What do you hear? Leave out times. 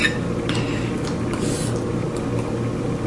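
Scattered light clicks and taps as food is picked up and handled on china plates, a dozen or so spread irregularly, over a steady low hum.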